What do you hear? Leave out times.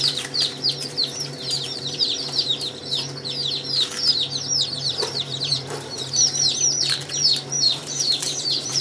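A crowd of newly hatched chicks peeping nonstop, many quick high chirps overlapping, over a steady low hum.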